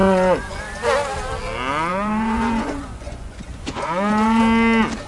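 Cattle mooing: three drawn-out calls, the middle one longer with a gliding pitch.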